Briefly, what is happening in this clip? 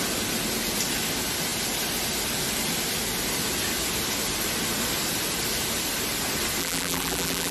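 Steady rushing of a waterfall and the river flowing through a rock gorge, an even, unbroken water noise.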